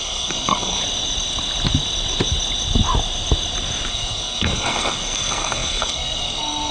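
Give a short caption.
Crickets chirping steadily in the background.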